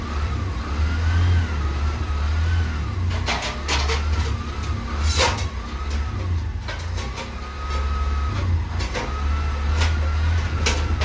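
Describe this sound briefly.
A steady low engine rumble with a wavering whine above it, and a few sharp metallic snips from hand shears cutting galvanized steel sheet.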